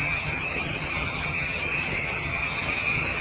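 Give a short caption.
Crickets chirring steadily in a night chorus.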